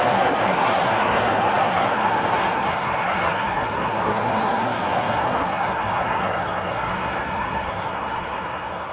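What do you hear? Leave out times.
Jet engines of a Boeing 777-300ER passing low on final approach, with tones falling in pitch as it goes by. The roar continues through touchdown and swells again after the wheels are on the runway.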